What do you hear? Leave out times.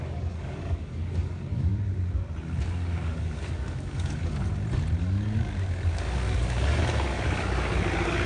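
Off-road SUV engines revving up and down as they drive a dirt course, the pitch rising and falling several times.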